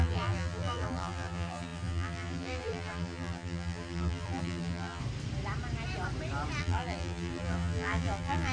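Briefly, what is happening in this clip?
Busy street-stall ambience: voices of several people talking at once over a steady low rumble of road traffic.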